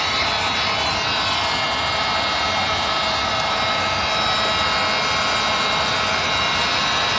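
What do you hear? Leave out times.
Handheld electric heat gun running steadily, its fan blowing with a constant motor whine and no change in pitch, drying freshly applied paint or texture on a craft piece.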